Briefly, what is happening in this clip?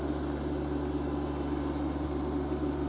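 Yanmar compact tractor's diesel engine running steadily while its front loader lifts and carries a stack of small square hay bales.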